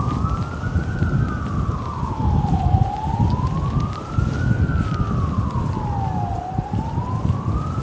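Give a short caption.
An emergency vehicle's siren in a slow wail.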